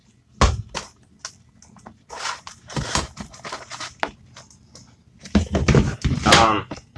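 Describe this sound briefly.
Plastic parts of a Hoover vacuum cleaner clicking and knocking as they are handled and fitted back together after the filter cleaning.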